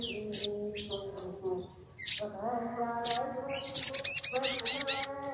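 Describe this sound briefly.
Sunbird singing.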